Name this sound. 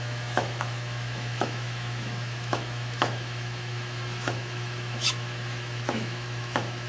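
knife chopping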